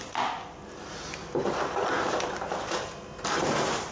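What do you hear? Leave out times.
Plastic packaging bags crinkling and rustling as they are handled, with cardboard packaging shifted and knocked, in irregular bursts with short pauses.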